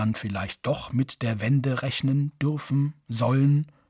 schnackenburg - deutschlandpolitisches bildungszentrum
Produktion: Deutschlandradio Kultur/Norddeutscher Rundfunk 2009
8 August 2009, 21:10